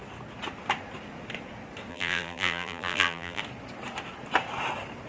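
Hands handling a plastic electrical switchboard and loose insulated wires: scattered light clicks and short rustles, with a sharper click about four and a half seconds in.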